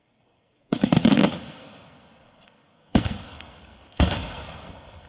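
Aerial firework shells bursting: near silence, then a rapid cluster of about half a dozen sharp bangs half a second in, followed by two single bangs about a second apart, each trailing off in a fading echo.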